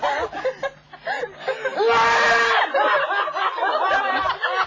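Group of people laughing and chattering, with one long, high-pitched held cry about two seconds in.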